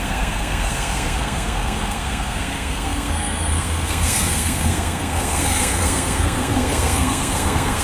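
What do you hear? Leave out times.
Hyderabad Metro electric train running on its elevated track, heard from inside the carriage as it pulls away from a station: a steady low rumble.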